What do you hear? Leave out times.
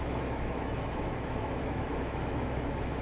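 Steady low rumble of engine and road noise inside a moving vehicle's cabin at highway speed.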